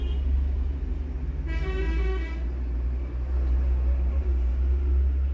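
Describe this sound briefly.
Street traffic: a large vehicle's engine rumbles low and steady.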